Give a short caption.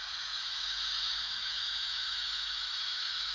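Steady hissing, rushing noise played by the DCC sound decoder of a Piko HO Vossloh G6 model locomotive through its small speaker, with no bass.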